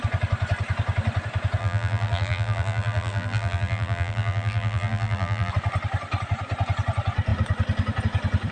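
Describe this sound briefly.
Yamaha motorcycle engine idling steadily through an aftermarket slip-on muffler, an even, fast low throb with no revving.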